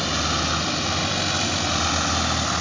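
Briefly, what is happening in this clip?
Tractor diesel engines running hard under load as they work to pull a tractor out of deep mud.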